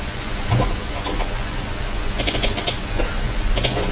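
Computer keyboard keystrokes and mouse clicks: a few faint taps, then a quick run of clicks about two and a half seconds in and a single click near the end, over a steady low hum.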